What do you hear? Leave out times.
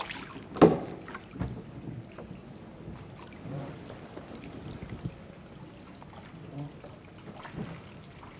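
Gondola oar dipping and pulling through canal water: irregular splashing, swirling and trickling with each stroke. A few sharp knocks stand out.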